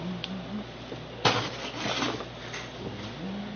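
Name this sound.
refrigerator door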